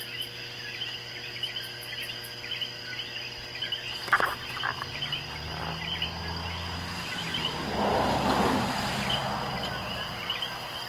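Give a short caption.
A dense night chorus of Puerto Rican coquí frogs, many overlapping short 'co-quí' calls repeating over and over.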